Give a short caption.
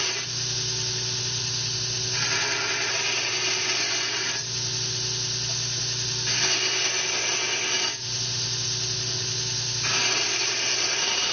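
Grizzly 2x72 belt grinder running while an AEB-L stainless steel knife blade is pressed against the moving belt and ground in repeated passes.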